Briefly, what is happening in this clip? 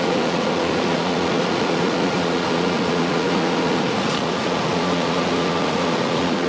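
Steady rushing roar of a commercial kitchen's wok burner and extractor hood.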